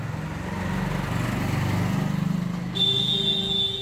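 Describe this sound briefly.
A motor vehicle engine passing by.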